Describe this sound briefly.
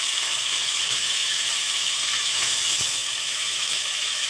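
Diced potatoes, freshly dropped into hot oil with mustard seeds, cumin and curry leaves, sizzling steadily in an aluminium pot as they start to fry.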